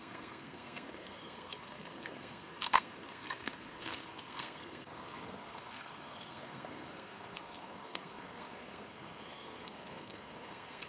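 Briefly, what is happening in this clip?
Insects trilling steadily in a high, unbroken tone, with a few scattered short clicks and rustles.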